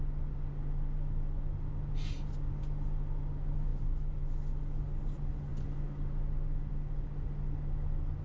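A stationary car engine idling steadily, heard from inside the cabin. There is a brief hiss about two seconds in and a few faint ticks later on.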